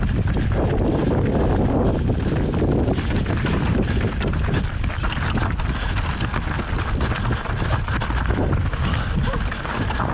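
Wind rushing over a GoPro microphone as a Yeti SB150 full-suspension mountain bike rides fast down a rocky trail, its tyres rolling over stones and the frame and components rattling with frequent knocks. The noise eases off near the end.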